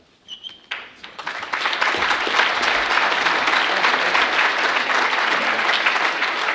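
Audience applause: quiet at first, then clapping starts about half a second in and quickly builds to full, steady applause. A short high tone sounds just before the clapping begins.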